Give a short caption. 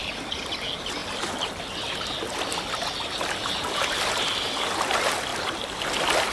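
Water lapping and splashing in an even wash, broken now and then by sharper splashes.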